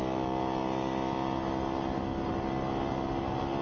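Motor scooter engine running while riding at a steady speed, its pitch rising briefly at the start and then holding level.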